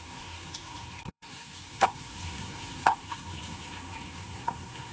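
Steady low kitchen hum with three sharp clicks of steel cookware being handled, the loudest two about two and three seconds in. The sound cuts out for a moment about a second in.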